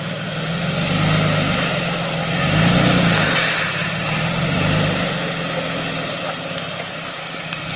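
Lifted Toyota Tacoma's engine running at low revs while crawling through deep ruts, swelling louder in four short bursts of throttle as the truck climbs over them.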